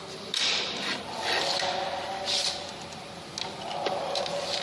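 Plastic parts of a Canon imageRUNNER copier's drum unit being handled and fitted together: a sharp click about half a second in, the loudest sound, then a lighter click about a second later, with soft handling noise between.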